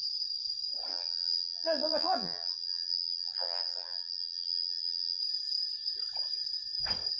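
Steady high-pitched buzz of insects. A brief voice is heard about one and a half seconds in, and a single thump comes near the end.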